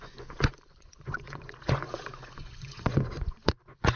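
Shallow river water splashing and sloshing close to the microphone, with several sharp knocks scattered through it.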